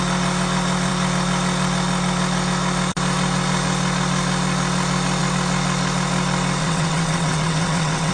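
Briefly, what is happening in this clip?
4-axis CNC wood lathe turning a wooden spindle: a steady, loud machine hum under a continuous hiss of the cutter shaving the spinning blank.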